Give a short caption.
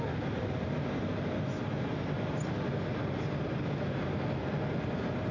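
Steady, loud rumble of noise inside a passenger airliner's cabin.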